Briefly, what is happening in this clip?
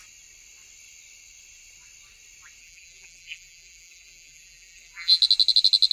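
Male leaf-folding frog giving his advertisement call from a high perch.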